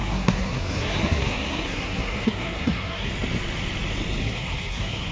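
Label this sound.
surf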